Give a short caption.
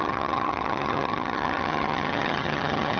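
Scania R 490 truck's diesel engine idling steadily.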